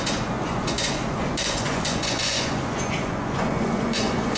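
Scattered light clicks and taps of someone eating a meal, over a low steady background, with a faint steady hum coming in during the second half.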